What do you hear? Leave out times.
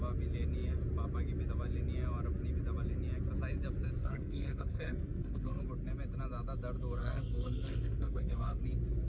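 Steady low rumble of a car driving along a road, heard from inside the cabin, easing slightly in the later part.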